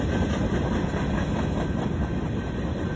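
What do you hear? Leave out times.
Freight cars of a long train rolling past: a steady rumble of steel wheels on the rails, with a thin, steady high wheel squeal running through it.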